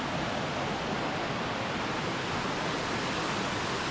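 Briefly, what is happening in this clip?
Waterfall rushing: a steady, dense roar of falling water.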